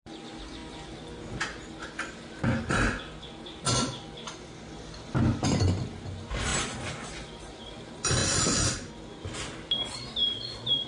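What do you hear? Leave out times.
Dishes and cutlery clinking and knocking as they are handled and set down: irregular sharp clinks, some ringing briefly, with pauses between them.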